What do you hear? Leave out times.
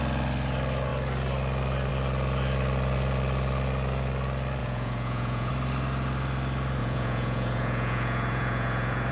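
Sonalika DI 35 tractor's diesel engine running steadily under heavy load, pulling through sandy soil: a new engine being run in at full load.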